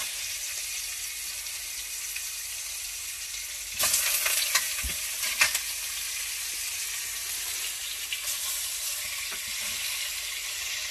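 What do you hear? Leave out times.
Oxtail pieces searing in hot fat in a pot, a steady sizzle. A few sharp clacks of metal tongs against the pot as pieces are laid in.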